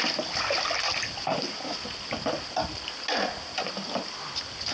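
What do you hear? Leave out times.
Water splashing and sloshing in a small basin, with a run of sharp taps and knocks.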